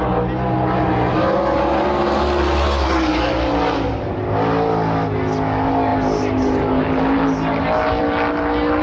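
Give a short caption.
Winged sprint car's V8 engine running hard around the oval on a qualifying lap, its pitch rising and falling with the straights and turns.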